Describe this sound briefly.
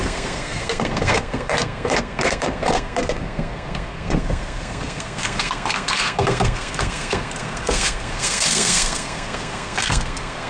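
Groceries and plastic bags being handled and set down on a wooden table in a small camper cabin: a run of sharp clicks, knocks and rustles.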